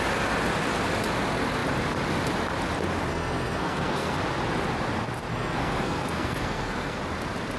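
Steady city street traffic noise: a continuous wash of passing cars, with a few faint clicks.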